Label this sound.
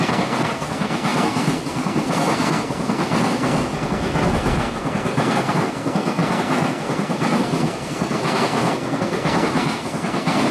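freight train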